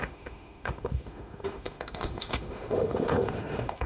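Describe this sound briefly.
Small plastic toy wagon rolling over a tabletop, with scattered light clicks and knocks of plastic Littlest Pet Shop figures being handled.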